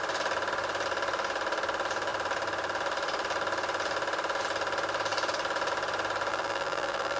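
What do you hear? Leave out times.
Super 8 film projector running: a steady mechanical whirr with a constant hum, unchanging throughout.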